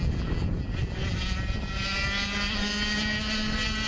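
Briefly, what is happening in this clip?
100 cc two-stroke kart engine at racing revs.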